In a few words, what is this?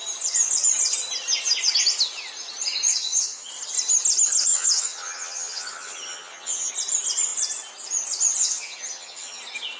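sewing machine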